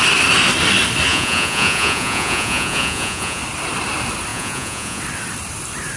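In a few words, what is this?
hose spray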